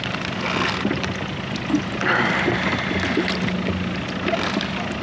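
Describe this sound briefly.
Oars of an inflatable pontoon boat being rowed.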